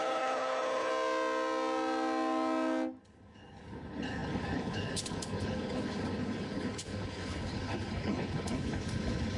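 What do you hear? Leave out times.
Freight train's air horn sounding several long blasts as it approaches a grade crossing, with a crossing bell ringing rapidly in the gaps between blasts.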